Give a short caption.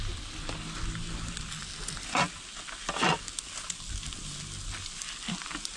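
Chicken kebabs sizzling faintly on metal skewers over charcoal, with a few sharp clicks and scrapes of the skewers.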